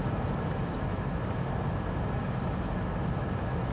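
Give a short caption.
Steady road and engine noise inside a camper's cab while cruising on an expressway: a low rumble with tyre hiss, unchanging throughout.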